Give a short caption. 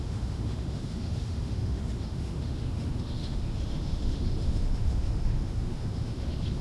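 Outdoor ambience: small birds chirping many times over a steady high-pitched drone, with a low steady rumble underneath.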